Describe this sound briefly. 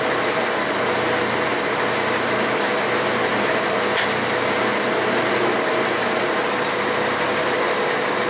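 Clausing metal lathe running steadily with the carriage power feed engaged, a constant machine hum and whine.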